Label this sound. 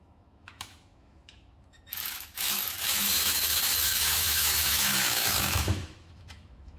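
power tool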